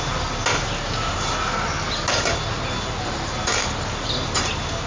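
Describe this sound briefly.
A hoe chopping into dry, hard soil around cassava stems: a series of sharp strikes at uneven intervals.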